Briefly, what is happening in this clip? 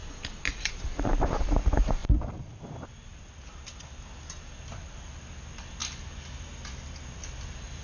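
Plastic and metal clicks and rattles of a cheap telescoping selfie stick being handled and fiddled with after a part has come off.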